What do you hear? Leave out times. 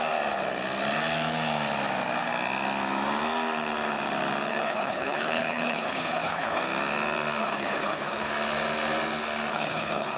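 Radio-controlled aerobatic airplanes flying close together, their engines and propellers rising and falling in pitch over and over as the throttle is worked through hovering and tumbling moves.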